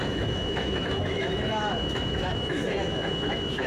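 R42 subway train running on elevated track: a steady loud rumble of wheels and running gear, with scattered short clicks over the rail joints.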